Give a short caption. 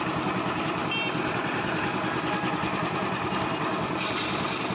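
Engine of a wheeled concrete mixer-and-hoist machine running steadily under load.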